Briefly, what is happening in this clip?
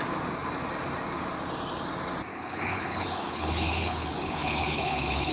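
Heavy diesel engines of a SANY SY205C excavator and a Kato 30-ton crane truck working under load to drag the mired crane out of the mud.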